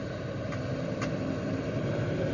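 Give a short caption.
Truck engine heard from inside the cab, pulling away and accelerating: its pitch climbs as it pulls and drops back at each gear change, several times over.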